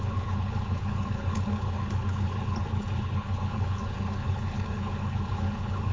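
A pot of sinigang broth simmering, under a steady low hum. About two seconds in, a couple of faint soft splashes come as sliced eggplant is dropped into the broth.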